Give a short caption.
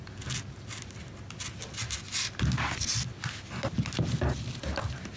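Small plastic gearbox parts and an electric motor handled and fitted together by hand: scattered light clicks, taps and scrapes of plastic and small metal tools.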